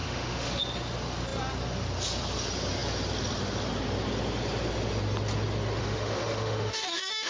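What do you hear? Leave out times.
Coach bus's diesel engine running close by with a steady low hum, and a bus horn tooting.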